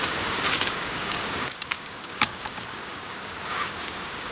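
Bramble stems being pulled through and twisted by hand over dry leaf litter: rustling and scraping, with a few small crackles and clicks over a steady hiss.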